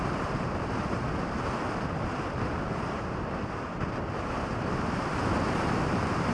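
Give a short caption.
Airflow rushing over the microphone of a camera riding on a model aircraft in flight.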